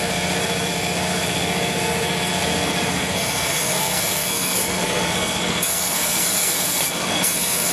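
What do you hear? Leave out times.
Automatic spray painting machine for cabinet doors running with a steady hum.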